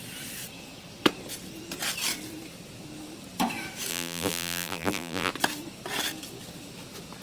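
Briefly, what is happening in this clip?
Mason's trowel scraping and tapping as wet cement mortar is spread and flicked onto a concrete block wall: irregular scrapes and clicks.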